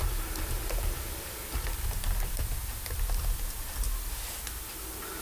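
Typing on a computer keyboard: a run of irregularly spaced key clicks, over a steady low hum.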